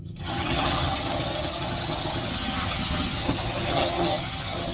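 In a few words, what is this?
chainsaw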